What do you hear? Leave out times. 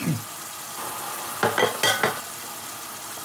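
Curry sauce sizzling and bubbling in an aluminium frying pan over a gas flame, reducing after the heat has been turned up.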